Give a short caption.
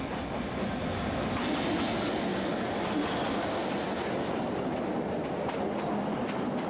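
Irish Rail 201 class diesel locomotive passing at speed with a train of InterCity coaches.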